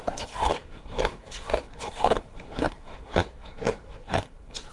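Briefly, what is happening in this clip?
Clear ice cubes being bitten and chewed close up: a fast, unbroken run of crunches as the ice cracks and breaks between the teeth.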